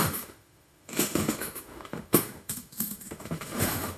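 Fidget spinners being handled and taken out, clattering and knocking together with rustling, and a sharp click about halfway through.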